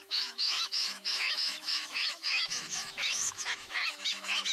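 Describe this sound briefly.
Snipe calling, a bird-trapping lure recording: many short, sharp calls in quick succession.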